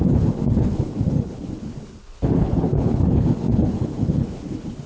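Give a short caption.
Thunder rumbling in heavy rolls.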